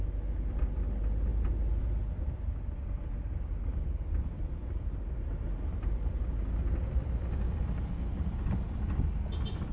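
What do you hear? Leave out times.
Steady low rumble of wind and road noise heard from the open bed of a moving pickup truck.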